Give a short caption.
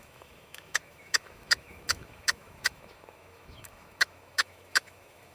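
Tongue clucks to a horse being ridden at a walk: a run of six sharp clicks.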